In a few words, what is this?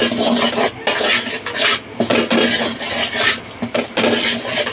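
spatula scraping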